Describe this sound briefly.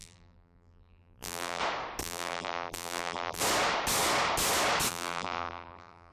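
Handgun fired in two strings: about three quick shots.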